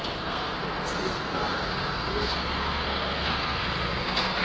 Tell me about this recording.
At the entrance to supermarket.